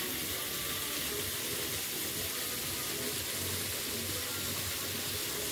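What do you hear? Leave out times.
Ground-level plaza fountain: water jets shooting up and splashing back onto wet paving, a loud steady hiss.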